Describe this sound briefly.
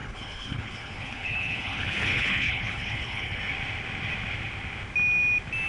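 Paragliding variometer giving short beeps that climb a little in pitch from one to the next, in two runs with a pause in between, the instrument's signal that the glider is climbing in lift. Wind noise from the airflow over the microphone runs under it.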